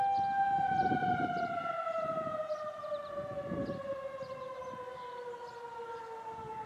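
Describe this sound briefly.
Federal Signal 2001 outdoor warning siren sounding a steady single tone during a test.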